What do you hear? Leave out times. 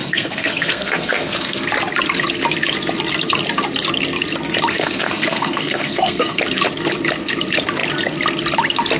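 Water running from a washbasin tap and splashing over hands and into the basin, with a trickle and many small drips.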